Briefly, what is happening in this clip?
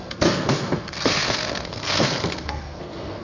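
Fireworks display.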